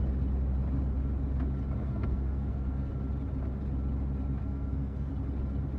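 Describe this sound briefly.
Heavy diesel truck engine running steadily, with two louder spells.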